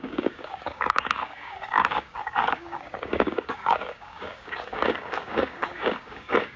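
Ice being chewed and crunched between the teeth: a run of sharp, irregular crunches, roughly two a second.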